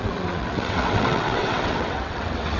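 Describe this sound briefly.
Steady wash of sea surf on a sandy beach, swelling now and then, with wind blowing on the microphone.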